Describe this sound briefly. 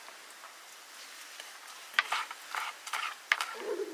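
Kitchen knife slicing a red onion on a plastic cutting board: sharp, irregular knocks of the blade striking the board, often in quick runs of a few cuts with short pauses between.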